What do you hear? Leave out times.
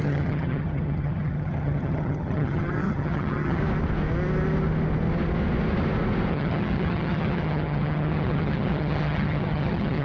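CFMOTO CForce 625S ATV engine running under way on a dirt trail, its pitch rising and falling with the throttle.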